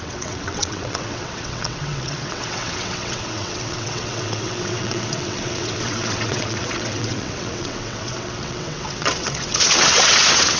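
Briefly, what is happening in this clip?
River water lapping with wind noise.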